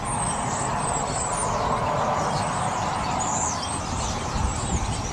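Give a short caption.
Steady rumble of road traffic.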